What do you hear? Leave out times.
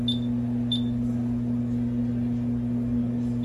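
Steady low electrical hum, with short high beeps.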